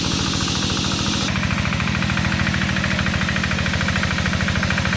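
Engine of a two-wheel hand tractor ploughing a rice paddy, running steadily with a fast, regular chugging. Its tone shifts about one and a half seconds in.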